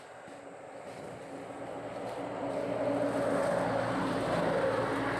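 An engine running at a steady pitch, growing steadily louder over several seconds and loudest near the end.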